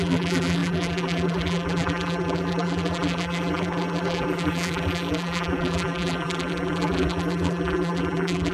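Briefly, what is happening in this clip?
Union Pacific mixed freight train's cars rolling steadily past close by, wheels clattering over the rail joints in a continuous clickety-clack.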